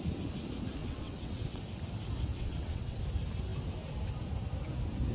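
Cicadas droning in a steady high-pitched summer chorus, with a few low thumps near the end.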